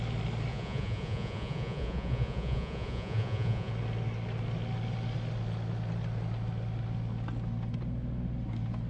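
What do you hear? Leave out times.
Komatsu PC16 mini excavator's diesel engine running steadily while it pushes snow with a snow plow on the front.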